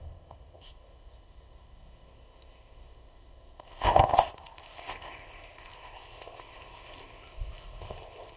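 Spinning reel cranked fast as a hooked largemouth bass is reeled in, a steady whir with small clicking ticks, after a short loud burst about four seconds in at the hookset. Wind rumbles on the microphone at the start.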